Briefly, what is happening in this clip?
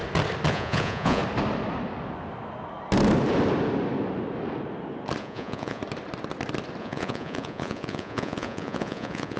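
Fireworks display.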